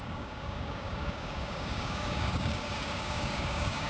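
JNR Class EF64 electric locomotive standing with a steady hum and low rumble. A rising rush from another train passing joins in about two seconds in.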